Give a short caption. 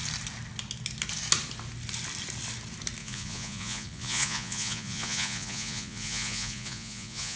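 A sponge scrubbing a sink basin coated in wet Comet cleanser paste, a rubber-gloved hand working it round: a wet, crackly, scratchy rubbing with a couple of sharp clicks. A steady low hum runs underneath.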